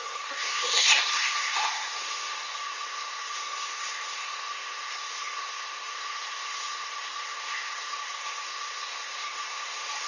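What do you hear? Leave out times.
Arc welding at a steel bench: a steady electrical hum and hiss.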